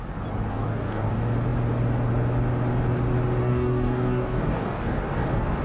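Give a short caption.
Freight train of double-stacked intermodal containers rolling past a road grade crossing: a steady rumble of wheels on rail.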